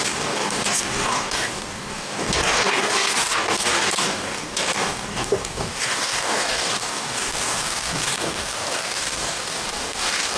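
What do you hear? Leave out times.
Food sizzling as it fries in oil.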